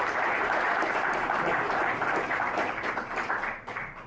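Audience applauding at the end of a talk, the clapping thinning out and dying away in the last second or so.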